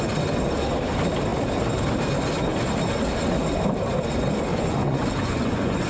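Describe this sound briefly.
Alishan Forest Railway narrow-gauge train running along the track, a steady noise of wheels on rails and the train's motor.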